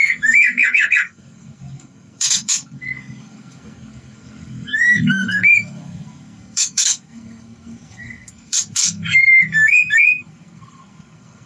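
White-rumped shama (murai batu), said to be a female in breeding condition calling to a male: short runs of quick whistled notes alternating with brief harsh calls, repeated several times.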